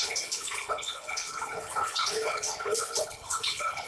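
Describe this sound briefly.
Hands scrubbing and lathering a wet kitten's soapy fur: many small wet squelches and water drips, over a faint steady run of water.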